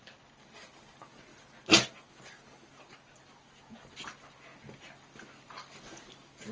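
Miniature dachshund and cocker spaniels play-fighting, with one loud, sharp dog yip about two seconds in, then a few fainter short dog sounds.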